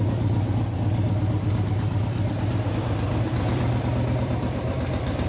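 Honda VFR800 V4 engine idling steadily through an aftermarket WYVERN exhaust, a low even exhaust note with no revving.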